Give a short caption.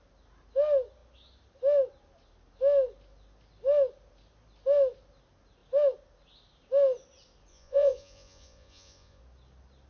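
A man imitating a male Narina trogon's call to draw a territorial male closer.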